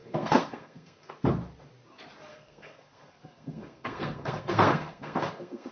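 A door being opened and closed: a low thud about a second in, with a busier run of knocks and rustles from about three and a half seconds in.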